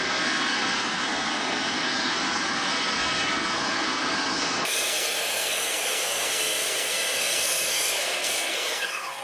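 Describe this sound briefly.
Bosch GCM12SD 12-inch dual-bevel sliding miter saw making a series of cuts in wood, over the steady running of a shop vacuum connected to the saw's stock dust chute.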